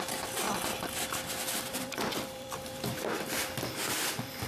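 Hands handling a cardboard shipping box, fingers scratching and picking at the packing tape that seals it: irregular taps and scrapes on the cardboard, with a longer rasp about four seconds in.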